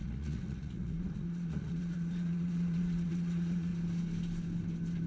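Peugeot 206 1.6 16v four-cylinder rally engine running at steady, high revs, heard from inside the cabin, over the rumble of tyres on gravel.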